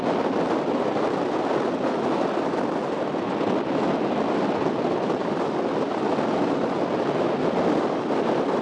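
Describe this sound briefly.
Steady, loud rush of wind and water on a camera mounted on the bow of a speedboat running at speed over choppy water, with the boat's noise buried in the wind blast on the microphone.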